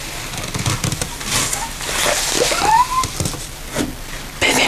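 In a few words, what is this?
whispering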